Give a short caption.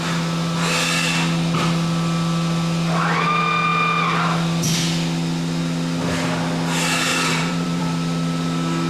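Haas UMC-750 five-axis CNC mill humming steadily while it changes tools.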